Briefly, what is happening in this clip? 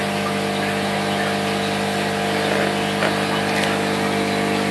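Steady electrical hum from aquarium equipment, the air pump and filter, over an even hiss from the air-stone bubble curtain.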